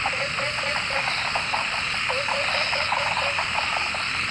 Hualong Ln., Yuchi Township, Nantou County - Frogs and Insects sounds
Frogs chirping, Sound of insects, Dogs barking
Zoom H2n MS+XY